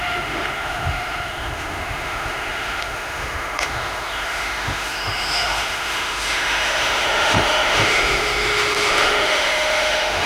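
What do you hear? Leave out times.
Electric motor and propeller of a radio-controlled model plane whining in flight.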